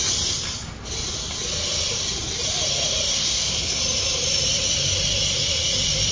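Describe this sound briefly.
Tiny electric motor and gears of a 1:64 micro RC car whirring as a steady high hiss, with a faint wavering whine underneath.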